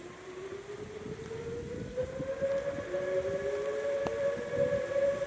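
Outdoor warning sirens winding up: one rises in pitch over about three seconds and then holds a steady wail, and a second siren joins about two and a half seconds in, also rising. Wind and rain hiss underneath, with one sharp pop about three and a half seconds in.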